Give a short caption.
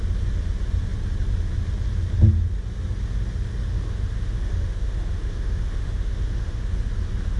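Steady low rumble of a vehicle on the move.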